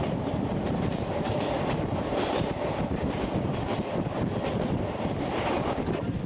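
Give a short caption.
Steam-hauled passenger train running, its wheels rumbling on the rails as heard from aboard.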